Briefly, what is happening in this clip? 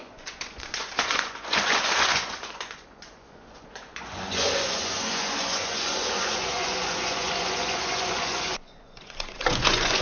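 Kitchen food-preparation sounds: water running from a tap in two spells.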